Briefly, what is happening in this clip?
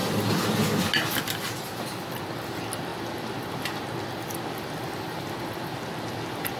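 Pot of beef soup boiling steadily on a portable gas stove.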